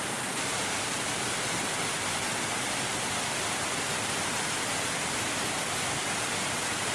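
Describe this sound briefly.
River rapids: whitewater rushing over rocks in a steady, unbroken rush, more hiss than rumble.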